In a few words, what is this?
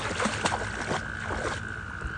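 dog splashing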